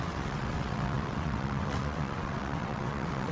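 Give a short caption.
A steady low background rumble, with a few short sharp clicks of a plastic motorcycle fuel pump assembly being handled and pushed into the fuel tank opening.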